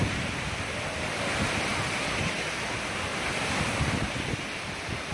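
Wave-pool surf breaking and churning in a steady rush of white water, with wind buffeting the microphone.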